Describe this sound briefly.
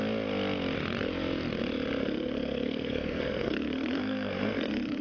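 Dirt bike engine revving and riding off, its pitch rising and falling again and again with throttle and gear changes, heard from the rider's own helmet.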